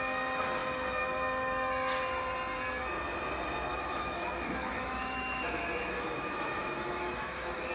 Symphony of Groans, Spreepark abandonned fun fair
Ghosts in the former East Berlin fun fair now derelict and overgrown. The magnificent and colourful big wheel is turning. How I don know - maybe wind, maybe a test of old machinery. The whole ground is private and enclosed but there are inviting holes in the fencing
Berlin, Germany, 10 December 2011, 13:45